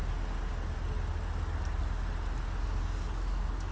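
A steady low rumble with no speech.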